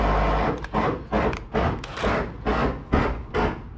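A power tool runs briefly, then about eight rhythmic rasping strokes on timber follow, roughly three a second, as a hole is worked through a wooden stud.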